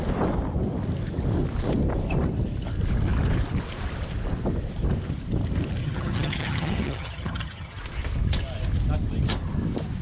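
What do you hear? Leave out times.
Strong wind buffeting the microphone on a small boat on choppy sea, a loud steady rumble.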